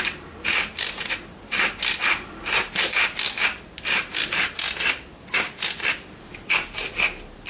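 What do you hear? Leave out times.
Pepper mill twisted by hand, grinding peppercorns in repeated bursts of rapid clicks with short pauses between turns.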